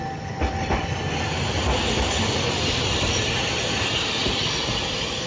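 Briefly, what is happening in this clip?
Hiroshima Electric Railway 700-series tram passing close by on street track.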